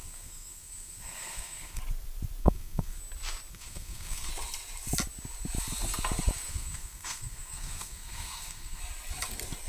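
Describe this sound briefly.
Axial SCX24 micro crawler's small electric motor and gears whirring in spurts as it crawls, with its tires scraping and knocking over logs and rock.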